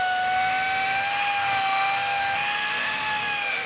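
Electric fishing reel's motor whining steadily as it winds in line, its pitch wavering slightly under the load.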